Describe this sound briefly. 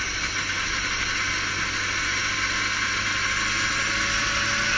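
Sport motorcycle engine running at road speed, with steady wind rush on the microphone.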